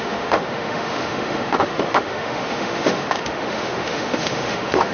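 Wooden poles knocking and clattering against each other as they are laid onto a branch shelter frame: several sharp knocks spread through, over a steady rushing background noise.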